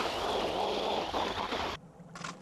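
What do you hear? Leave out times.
Brushless electric motor of a JLB Cheetah RC truck whining at high revs as its 3D-printed paddle wheels churn water and wet sand.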